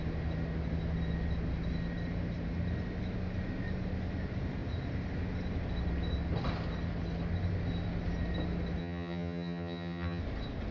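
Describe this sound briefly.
Heavy diesel earthmoving machine working.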